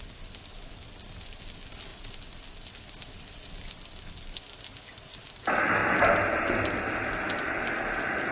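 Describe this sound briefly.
Steady rain pattering on tent fabric, with faint ticks throughout.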